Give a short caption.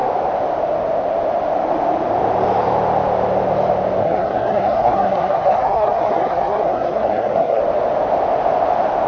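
An eerie droning soundtrack loop: a wavering, wind-like tone that swells and dips slowly.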